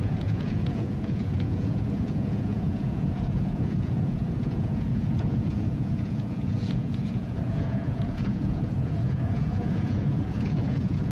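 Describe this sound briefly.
Steady engine and road rumble heard from inside a moving vehicle.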